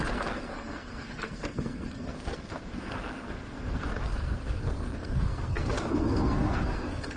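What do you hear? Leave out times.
Mountain bike rolling down a bike-park trail: a continuous rush with a deep rumble that swells and fades, with scattered clicks and knocks from the bike.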